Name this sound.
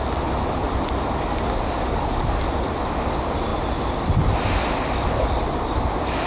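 insects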